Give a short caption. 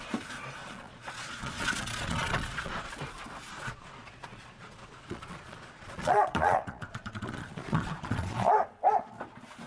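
Dogs playing with a large ball on a wooden deck: knocking, clicking and scuffing on the boards.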